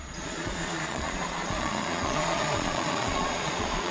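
Power drill-driver running steadily with a high whine for about five seconds while driving a screw through the board into a wooden lath, then cutting off suddenly near the end.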